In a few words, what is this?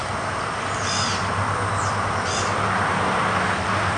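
birds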